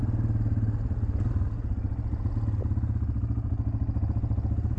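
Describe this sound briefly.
Dirt bike engine running as the bike rides off down a dirt road. Its note rises and eases several times as the rider opens and closes the throttle.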